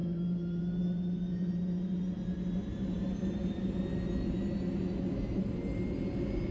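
Helicopter turbine engine spooling up during start-up: a whine that rises steadily in pitch over a steady low drone.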